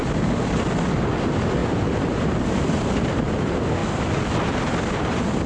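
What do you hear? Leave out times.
Steady wind buffeting the microphone of a downhill skier, with the hiss and scrape of skis on packed snow.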